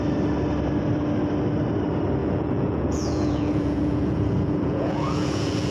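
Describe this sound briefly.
Plywood double sizer running: its saw motors and dust extraction make a loud, steady industrial drone with a constant hum.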